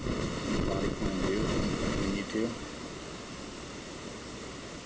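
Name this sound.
voice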